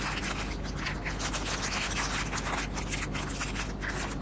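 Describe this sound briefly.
A clear plastic bag of spare plastic keycaps being handled and opened: the thin plastic crinkling and rustling, with the small keycaps clicking against each other inside, and a few short pauses.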